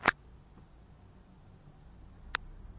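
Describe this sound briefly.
Several sharp clicks over a low hum.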